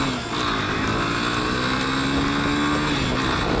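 Yamaha Fazer 250 single-cylinder engine pulling hard under open throttle while riding, its note climbing steadily for a couple of seconds and then dropping away near the end as the throttle eases or the rider shifts.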